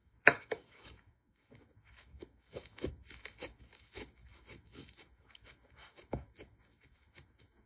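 Fizzy-textured slime crackling and popping in quick, irregular little clicks as hands press it down into a round plastic tub. A sharp knock comes under half a second in, the loudest sound, with another firm one near the end.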